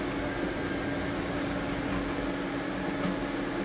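Smart SV-2 vertical machining center running a tool-probe cycle, its spindle head moving down toward the tool-setting probe with a steady hum. A short hiss comes right at the start, and a small click about three seconds in.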